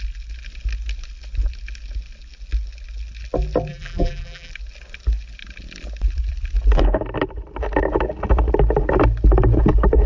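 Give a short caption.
Muffled underwater sound from a waterproofed camera: a low rumble of water moving against it, with scattered clicks and knocks.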